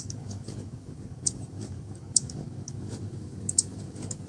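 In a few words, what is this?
hummingbird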